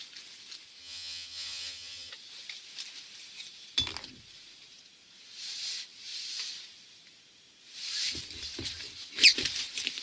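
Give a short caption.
Handling noises: a padded jacket rustling and light clinks and knocks of small metal gear.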